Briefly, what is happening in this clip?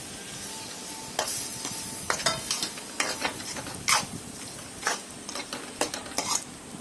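Spatula repeatedly scraping and clacking against a metal kadai as a thick masala paste with chopped tomatoes is stirred and sautéed, in irregular strokes over a light frying sizzle.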